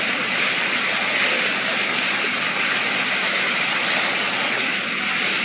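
Water rushing and splashing steadily along the bow of a boat under way at sea.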